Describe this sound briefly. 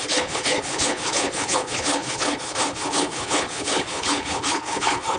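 Silky Sugoi pull saw.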